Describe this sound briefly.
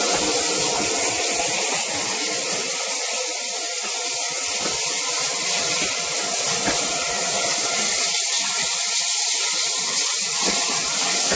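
Steam locomotive hissing steam as it runs in with its train.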